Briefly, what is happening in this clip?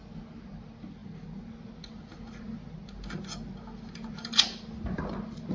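Handling of a stainless-steel pool light fixture and its cable: scattered metal clinks, knocks and rubbing.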